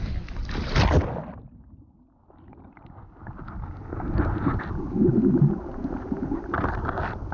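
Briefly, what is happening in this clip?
Wind and handling noise on an action camera on a boat deck.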